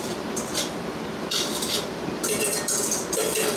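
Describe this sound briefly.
A utensil scraping and clinking against a copper-coloured metal mixing bowl as thick lemon-bar filling is poured and scraped out of it into a glass baking dish.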